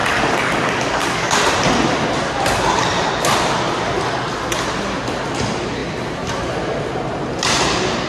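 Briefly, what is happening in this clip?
Badminton rackets striking shuttlecocks, sharp cracks at irregular intervals from this court and neighbouring ones, over the chatter and echo of a busy sports hall.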